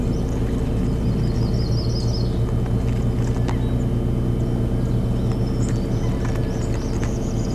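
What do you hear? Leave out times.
A steady low electrical hum from the nest camera's microphone feed. Small songbirds sing short high trills of rapidly repeated notes several times over it.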